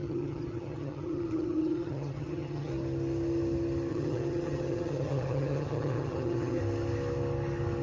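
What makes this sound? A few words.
motorboat engine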